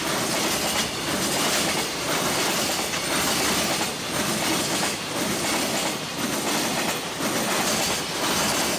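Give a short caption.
A long freight train passing close by at speed.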